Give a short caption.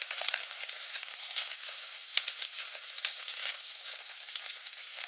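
Thick beef loin steaks sizzling on a wire grill over a charcoal fire: a steady hiss full of small pops and crackles.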